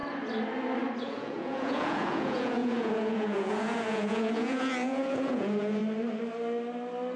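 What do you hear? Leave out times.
Rally car engine at full throttle, its revs climbing and dropping again and again through gear changes and braking as it approaches and passes.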